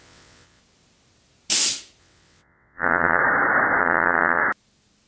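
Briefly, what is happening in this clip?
Compressed air from an air-compressor blowgun blasting through a pipe to fire pieces of straw.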